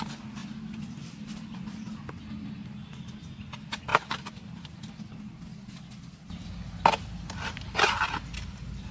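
Soil being dug and scraped by hand with a small blade around a half-buried basin: a few short scrapes and knocks, one about four seconds in and several in the last three seconds, over a steady low hum.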